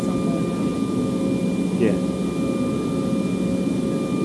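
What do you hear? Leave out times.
Steady cabin noise of an Embraer 195 jet airliner heard from inside the cabin: its twin turbofan engines give an even rush with a constant low hum and fainter whines over it.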